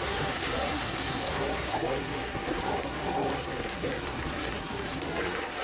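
Water poured from a kettle into a hot cast-iron Dutch oven, hissing and bubbling as it deglazes the browned onions and garlic. The hiss slowly dies down, and a wooden spoon stirring in the pot makes a few light clicks.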